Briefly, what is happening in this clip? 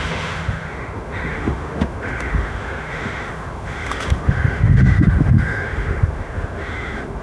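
Crows cawing over and over.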